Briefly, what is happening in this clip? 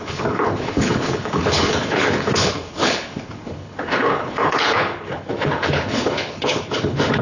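Hand tools clinking and knocking against the steel auger housing and bearing of a Kubota BX snowblower as the auger shaft bearing is fastened.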